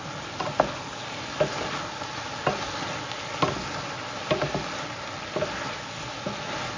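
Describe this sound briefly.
Mixed vegetables frying in olive oil in a pan, a steady sizzle.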